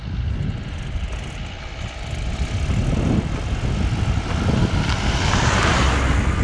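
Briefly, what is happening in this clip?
Wind rushing over a bike-mounted action camera's microphone.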